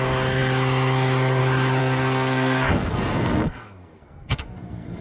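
Petrol backpack leaf blower running steadily at high speed, its engine note with a strong rush of air. About three seconds in the sound breaks up and cuts off, leaving a quieter stretch with one short sharp click.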